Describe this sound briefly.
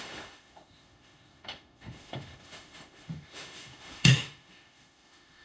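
Hand tools knocking and clinking against an ATV's rear wheel as it is worked on for removal.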